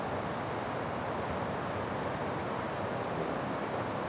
Soundscapes > Nature
soundscape recorded with zoom h6